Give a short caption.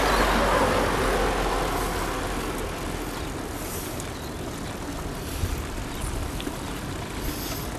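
A road vehicle passing on the road alongside.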